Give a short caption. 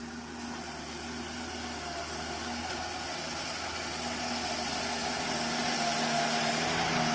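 Mahindra MM 640 DP flat-fender jeep's engine running steadily as the jeep drives slowly through mud, growing gradually louder as it approaches and draws alongside.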